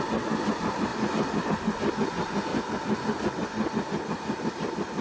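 Dubbed steam-train sound of a train running: a quick, regular beat of about five or six a second, with a faint steady tone above it.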